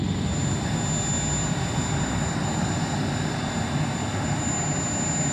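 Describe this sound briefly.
Turbine engine of a scale RC BAE Hawk jet running as the model taxis: a steady high whine over a rushing jet noise.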